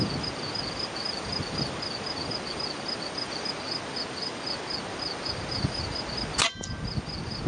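A single shot from an Edgun Matador .22 PCP air rifle about six seconds in: one sharp crack. A faint, even high ticking, about three a second, runs throughout.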